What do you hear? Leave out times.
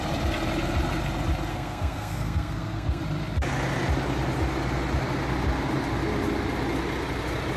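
MAN TGX 18.440 tractor unit's six-cylinder diesel engine.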